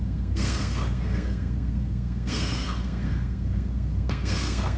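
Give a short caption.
A man's heavy breathing during kettlebell sumo squats.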